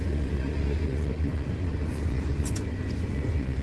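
Low, steady rumble of a passing train, with a couple of faint clicks from cards being handled near the middle.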